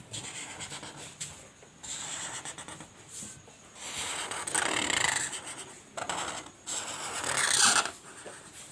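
Black marker pen being drawn across paper in a series of writing strokes, the loudest about five seconds in and again near the end.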